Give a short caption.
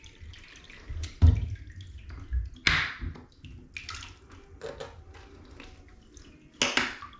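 Water splashing and sloshing in a bathtub around a puppy being shampooed, in a series of short sudden splashes, with a couple of dull knocks among them.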